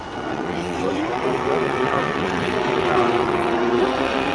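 A motor running with a steady, pitched drone. It grows louder from about half a second in, rises briefly in pitch, then holds steady.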